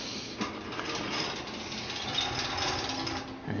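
Rapid, dry clicking and rattling of a box fan on its metal stand as it is handled and turned round, lasting about three and a half seconds.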